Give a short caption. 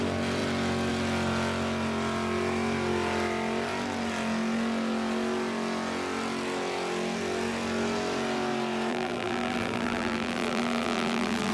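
Holden Commodore doing a burnout, its engine held at high, steady revs the whole time while the rear tyres spin and smoke.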